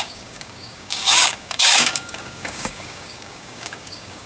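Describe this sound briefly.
Cordless power tool with a socket spinning bolts out of the engine's front timing components in short runs.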